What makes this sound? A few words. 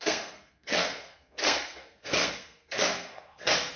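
impacts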